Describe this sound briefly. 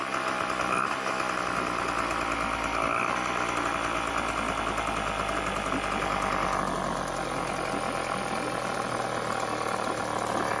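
1990s Mercury 4 hp two-stroke outboard running in a test tank with its cowling off.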